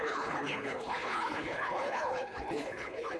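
Many children chattering and talking over one another at once, an excited crowd of young voices.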